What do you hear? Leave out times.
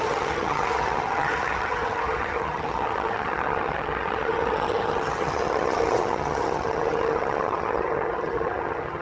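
Road traffic.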